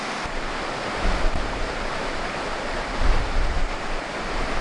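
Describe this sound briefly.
Water rushing steadily over the rocks of a shallow stream.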